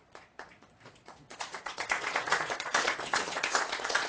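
A group of people applauding: a few scattered claps at first, swelling about one and a half seconds in to steady, dense clapping.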